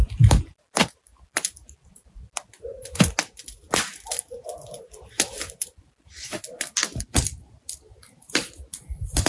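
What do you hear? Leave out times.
Small twig campfire crackling.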